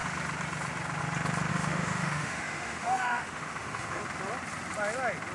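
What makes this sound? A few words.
motor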